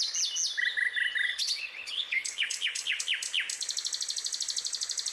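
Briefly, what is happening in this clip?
Birdsong: varied phrases of rapid trills and quick downward-sweeping whistles.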